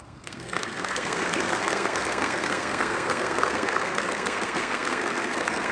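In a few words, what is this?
applause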